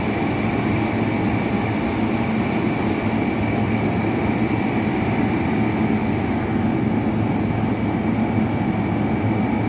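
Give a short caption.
Steady drone of running machinery: a constant low hum with a high, unchanging whine over it.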